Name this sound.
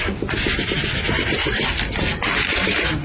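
drawing on paper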